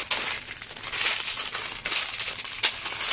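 Clear plastic packaging bag crinkling and rustling as it is handled, with irregular small crackles.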